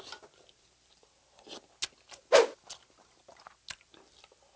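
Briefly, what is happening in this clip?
Close-miked chewing and mouth sounds of a person eating pork-bone soup: scattered wet smacks and clicks.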